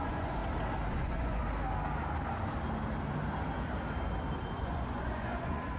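City street traffic: vehicle engines running past in a steady low rumble, with the noise of the road around them.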